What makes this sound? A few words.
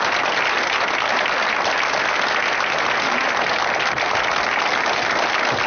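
applause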